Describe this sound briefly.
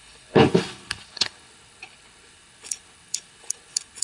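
A short burst of aerosol contact cleaner sprayed into a control potentiometer.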